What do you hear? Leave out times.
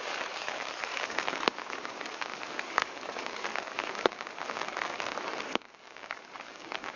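Footsteps crunching and rustling through dry leaf litter on a dirt hiking trail: a dense crackle of small clicks.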